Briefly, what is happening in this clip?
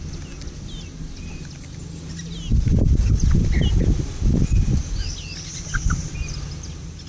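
Small birds chirping in the background, many short high chirps scattered throughout.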